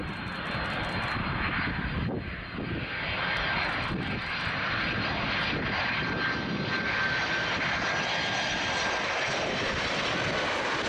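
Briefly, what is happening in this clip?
Twin-engine jet airliner on landing approach passing low overhead.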